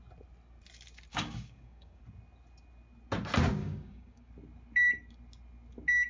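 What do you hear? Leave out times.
Toshiba microwave oven: a few loud thunks.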